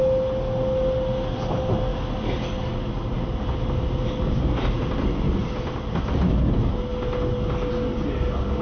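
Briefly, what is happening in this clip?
Stockholm metro train running through a tunnel, heard from inside the car: steady wheel-on-rail rumble under a held electric motor whine.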